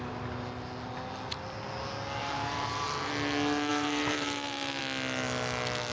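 Nitro glow engine of a radio-controlled Christen Eagle biplane running in flight. Its pitch rises and then falls, and it grows louder about three seconds in before easing off again.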